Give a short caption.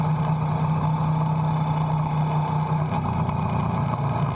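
Motorcycle engine running at a steady speed under wind noise, heard from a camera mounted on the moving bike.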